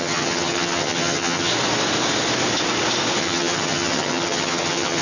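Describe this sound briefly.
Steady factory machinery noise with a constant hum, and a few faint light clicks of metal tubes being slotted into a corrugated radiator fin core.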